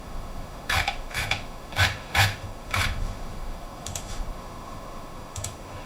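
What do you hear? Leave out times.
Computer mouse clicking: about twenty short, sharp clicks at irregular intervals, some in quick runs, over a faint steady hum.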